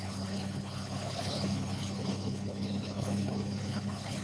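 Car engine and road noise heard from inside the cabin: a steady low hum.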